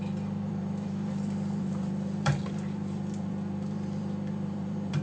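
Microwave oven running with a steady low hum, while a ladle clacks once against a plastic pressure cooker pot about two and a half seconds in and taps lightly near the end.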